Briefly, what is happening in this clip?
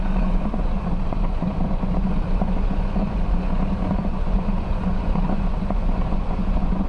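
Foxbat light aircraft's engine and propeller running steadily at low power while taxiing, a constant engine hum with no change in pitch.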